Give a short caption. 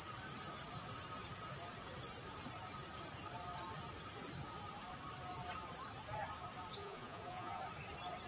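Insects droning steadily at a high pitch.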